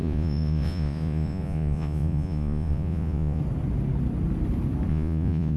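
Steady low vehicle rumble, dipping slightly after the start and building again near the end.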